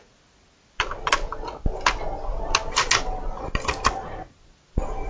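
A laptop hard drive being handled and pushed into its drive bay: an irregular run of sharp small clicks and knocks of plastic and metal, broken twice by short gaps of silence.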